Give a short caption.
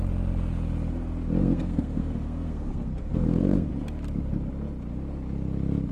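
BMW R1250GS Adventure's boxer twin with an Akrapovič exhaust, ridden off-road.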